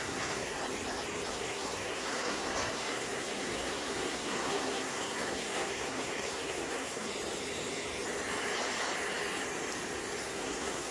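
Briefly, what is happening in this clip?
Handheld hair dryer running steadily, blowing a loud even rush of air to dry a freshly brushed-on water-based finishing coat.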